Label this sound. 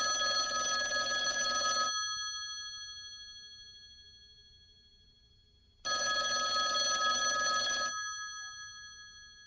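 telephone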